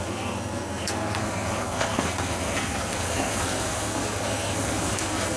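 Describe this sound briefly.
Maple sap boiling hard in an open steel pan on a wood-fired barrel-stove evaporator.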